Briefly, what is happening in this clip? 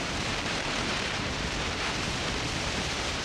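Wind rushing over an action camera's microphone on a moving motorcycle: a steady noisy rush with no clear engine note.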